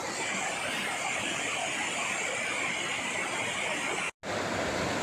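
Steady rush of a rocky mountain stream running over rock, with a split-second dropout about four seconds in.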